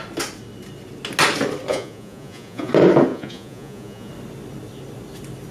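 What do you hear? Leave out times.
Ninja 4-in-1 kitchen system's motor base driving the spiralizer's ribbon disc through a zucchini.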